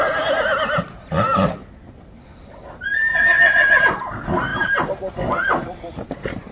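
A Silesian (Śląski) horse whinnying twice: a quavering neigh just after the start, and a higher one about three seconds in that falls away in pitch. There is a short rough burst between the two.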